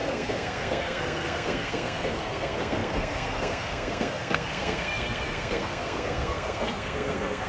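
Shopping mall background noise: a steady, even rumbling hum of the building's air handling and machinery, with faint distant shopper sounds.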